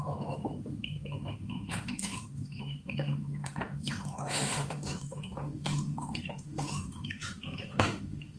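Close-up eating of instant fried noodles: wet chewing, lip smacks and slurps of noodle strands, with a longer slurp about halfway through.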